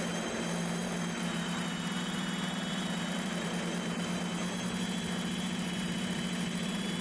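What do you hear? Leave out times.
Electric motors and propellers of a Pixhawk-controlled drone, picked up by its own onboard camera: a steady, loud hum with a high motor whine that shifts slightly in pitch as the motors adjust.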